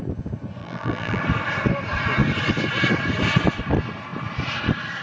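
Small turbine engine of a radio-controlled model F-15 jet flying overhead, a steady rushing noise that dips about half a second in and builds again toward the end, over a low rumble.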